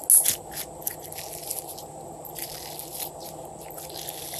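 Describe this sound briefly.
Glossy slime being squeezed and stretched by hand.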